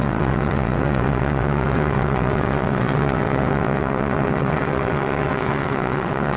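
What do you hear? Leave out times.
Car engine and tyre noise heard from inside the cabin while driving at moderate speed, a steady low hum with no change in pitch.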